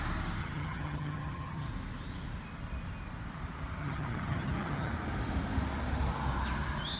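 Outdoor background ambience: a steady low rumble that swells in the middle, like distant road traffic or wind, with a few faint, short high chirps.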